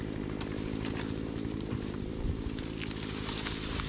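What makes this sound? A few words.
chainsaw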